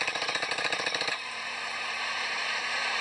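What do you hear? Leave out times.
HFW water well drilling rig air-drilling, with a loud continuous hammering rattle and the hiss of compressed air blowing dust and rock cuttings out of the borehole.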